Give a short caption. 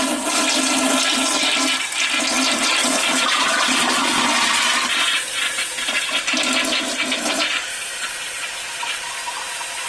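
1999 American Standard Cadet two-piece toilet flushing.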